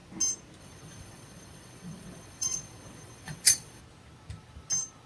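Light clicks and knocks of hands handling a wooden motor spinning wheel, the sharpest a little before three and a half seconds in. A short high-pitched chirp recurs evenly about every two and a quarter seconds, three times.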